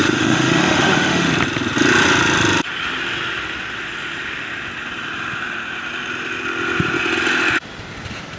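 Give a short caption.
Dirt bike engine running at low speed.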